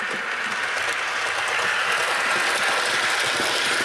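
OO gauge model diesel locomotive and coaches running fast along the track: a steady mechanical whirr with light wheel clicking, growing louder as the train approaches over curved points.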